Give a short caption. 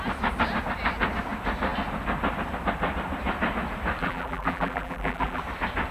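Steam locomotive working hard with a train.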